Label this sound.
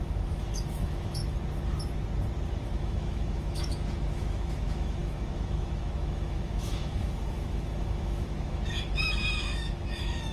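boat engine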